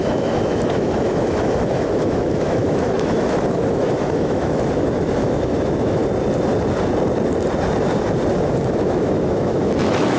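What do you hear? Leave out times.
2007 Triumph Sprint ST 1050 at a steady cruise: its three-cylinder engine running under a heavy rush of wind over the microphone.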